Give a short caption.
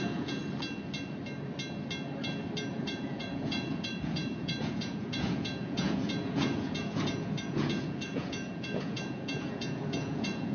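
Empty freight cars rolling past with steady wheel rumble and clatter, while the crossing signal's mechanical bell rings on without a break.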